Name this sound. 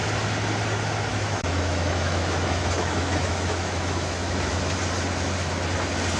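excavator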